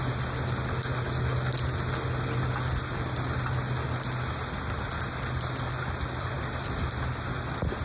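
Light rain: scattered raindrops pattering, faint, as irregular small ticks several times a second.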